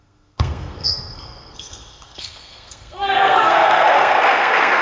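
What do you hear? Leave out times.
Table tennis rallies in a large hall: the ball clicking off paddles and table, each point ending in a spell of shouting and crowd noise. About five points follow one another, each cut off abruptly.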